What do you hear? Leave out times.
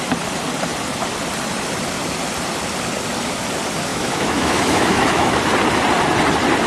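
Floodwater rushing and splashing as it flows down a drainage ditch and spills over a concrete edge.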